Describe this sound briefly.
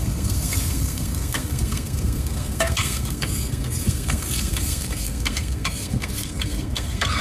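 Beef burger patties sizzling on a steel flat-top griddle, with scattered clicks and knocks of a metal masher and spatula against the plate.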